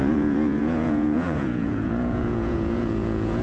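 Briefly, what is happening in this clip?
Motocross bike engine ridden hard from the rider's seat, revving up on the straights and dropping back into the corners, its pitch rising and falling over and over.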